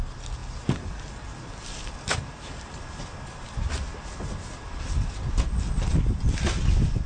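Uneven low rumble on the microphone, broken by a few sharp knocks and clicks as concrete blocks and tools are handled.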